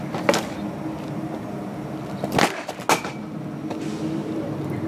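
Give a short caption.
A hockey stick's blade knocking sharply against the pavement several times.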